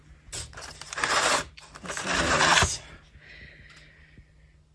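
Handling noise as the camera is moved and set down: two bursts of scraping and rubbing, each about a second long, the second ending in a sharp knock.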